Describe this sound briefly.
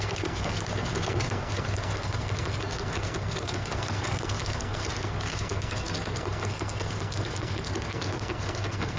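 Guinea pig chewing dry hay up close: a rapid, crisp crunching.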